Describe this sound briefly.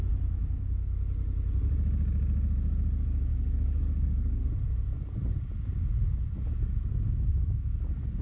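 Honda CRF1100L Africa Twin's parallel-twin engine running under way, with a low rumble; its pitch rises briefly a couple of times.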